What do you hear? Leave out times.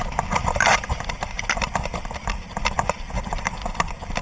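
A hunting dog pushing through tall dry grass, heard from a camera on its back: dry stalks rustling and scraping against it and its footfalls in an uneven rhythm, with a handful of louder sharp brushes and knocks along the way.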